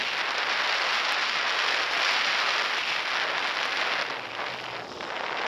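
Wind rushing over the camera microphone of a tandem paraglider in flight: a loud, steady rushing hiss that eases a little near the end.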